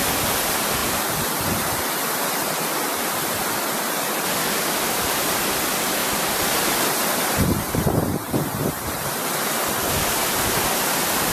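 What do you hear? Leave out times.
Waterfall and the rocky stream below it rushing, a steady unbroken sound of falling and tumbling water.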